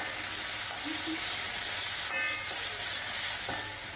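Food sizzling in a hot wok over a gas flame while a metal ladle stirs it, scraping and clinking against the pan a few times.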